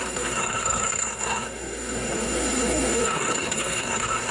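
Bench grinder running while an iron railroad spike is pressed against the grinding wheel to take nicks out of it, giving a high grinding whine over the motor's steady hum. The whine drops away for about a second and a half in the middle as the spike comes off the wheel, then comes back.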